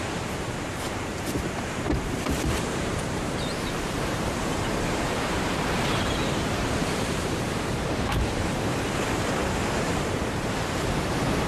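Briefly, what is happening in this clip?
Steady sound of surf on a beach.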